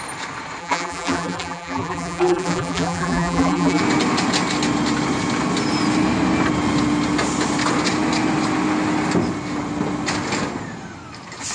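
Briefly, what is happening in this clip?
Automated side-loader garbage truck at the curb.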